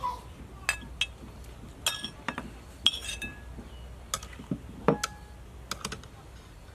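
Metal spoon clinking and scraping against ceramic dishes as meat is spooned from a plate into a bowl of soup. There are about a dozen sharp clinks, each with a short ring, coming irregularly.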